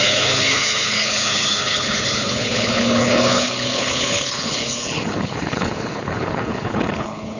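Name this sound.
race car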